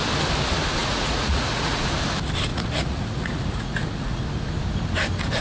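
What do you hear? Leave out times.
A steady rushing hiss.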